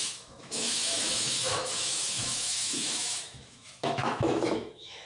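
Aerosol spray hissing in long steady blasts: one stops just after the start, then another runs for nearly three seconds. About four seconds in comes a short, loud breathy gasp.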